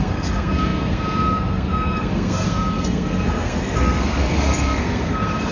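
A truck engine rumbling low and steady while a reversing alarm beeps over and over.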